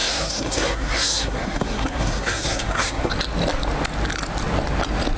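Close-miked eating sounds: wet chewing, crunching and lip smacks while eating kimchi, a dense run of small clicks and crackles over a steady low hum.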